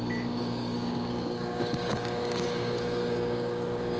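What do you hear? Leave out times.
Microwave oven running with a steady electrical hum.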